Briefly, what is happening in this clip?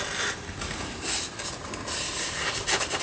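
Cardstock panels rubbing and sliding against each other as they are handled, folded and positioned: a soft, irregular rustling in several short stretches.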